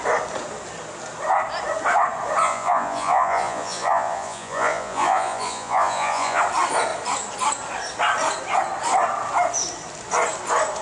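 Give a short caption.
Dogs barking and yipping over and over, with short lulls.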